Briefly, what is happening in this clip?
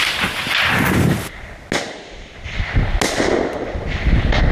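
Rifle shots.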